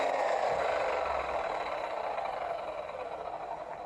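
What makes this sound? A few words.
demolition hammer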